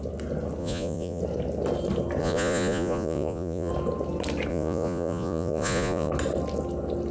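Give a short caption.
Stainless steel ladle scooping thick curry out of an Instant Pot's steel inner pot and onto a plate: quiet wet slopping and dripping of sauce, with a few sharp clinks of the ladle against the pot.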